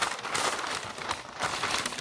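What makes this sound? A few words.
packing paper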